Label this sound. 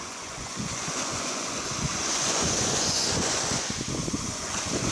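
waves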